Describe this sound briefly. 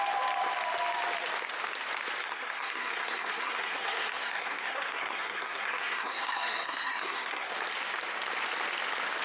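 Recorded applause with crowd cheering and a few whistles, played as a looped track.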